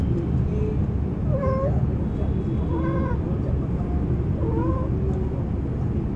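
Cat yowling during mating: a string of short, wavering calls, about one every second, over a steady low rumble.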